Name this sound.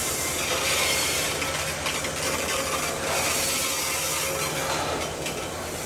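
freight train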